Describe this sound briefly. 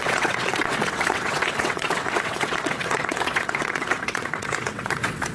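Audience applauding.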